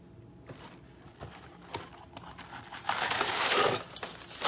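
Glad Press'n Seal plastic wrap crinkling as it is handled and pulled from its box, in two noisy spells starting about two and a half seconds in.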